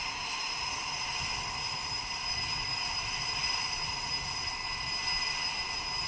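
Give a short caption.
A carrier fighter jet's jet engines run with a steady high whine.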